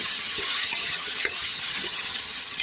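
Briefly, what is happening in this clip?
Tomatoes, potatoes and onion frying in hot oil in a pressure cooker, with a steady sizzle. A spatula stirs them, scraping and knocking against the pot in scattered sharp clicks.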